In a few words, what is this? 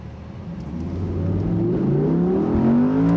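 car engine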